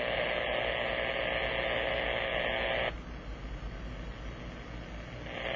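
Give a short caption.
Powerline interference on a Kenwood transceiver's AM receiver.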